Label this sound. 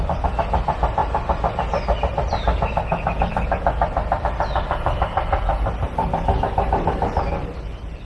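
engine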